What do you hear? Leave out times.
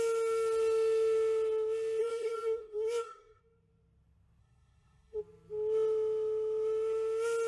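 Locomotive steam whistle blown on compressed air rather than steam, sounding one steady note in three long blasts, with short toots between them.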